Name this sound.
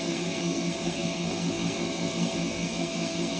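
washing machine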